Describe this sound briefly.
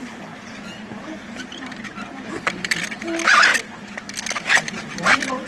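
A lead block weight being threaded onto a nylon weight belt, the webbing sliding through the weight's slots.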